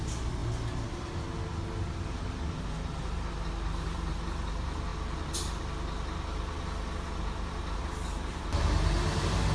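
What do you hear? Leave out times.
Scania N230UD double-decker bus's diesel engine heard from on board.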